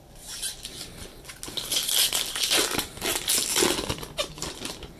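Foil Magic: The Gathering booster-pack wrapper torn open and crinkled by hand, a crackling that is loudest in the middle. A single sharp click near the end.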